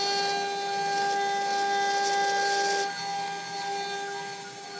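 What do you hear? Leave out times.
CNC router spindle running with a steady high whine while its bit carves a wooden blank turned on the machine's rotary axis.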